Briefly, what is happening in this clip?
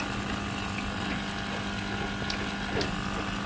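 Neff dishwasher filling with water.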